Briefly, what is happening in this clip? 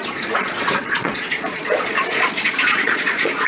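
Bath water splashing and dripping lightly in a tub full of bubble-bath foam, with irregular small clicks and slaps.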